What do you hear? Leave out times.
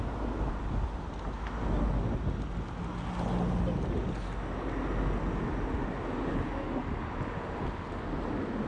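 Road and traffic noise heard while riding an electric unicycle at night, with a heavy, uneven low rumble throughout.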